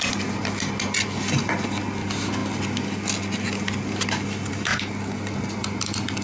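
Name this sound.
cardboard box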